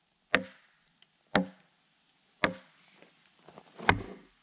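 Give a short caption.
Repeated hammer blows driving wedges into a log to split it lengthwise.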